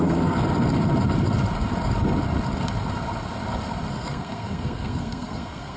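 Wind buffeting a handlebar-mounted GoPro's microphone on a moving bicycle, a heavy low rumble that dies away steadily as the bike slows down.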